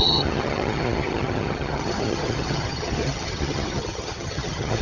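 Steady low rumble of wind and background noise at an open-air elevated platform, with a brief high-pitched tone at the very start.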